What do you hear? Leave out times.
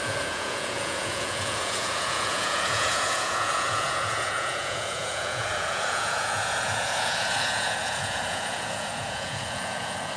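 Turbine-powered Mil Mi-24 scale model helicopter flying low passes, its turbine whining over the steady beat of its main rotor.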